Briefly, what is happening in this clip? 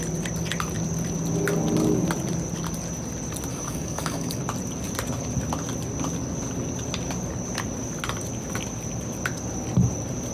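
Raccoons chewing and crunching dry pellet food from a ceramic bowl: many small irregular crunching clicks.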